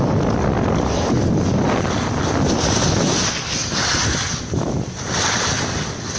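Wind rushing over a moving camera's microphone while riding down a snow slope, a heavy low rumble at first. From about two and a half seconds in, several short hissing scrapes of snowboard edges on snow.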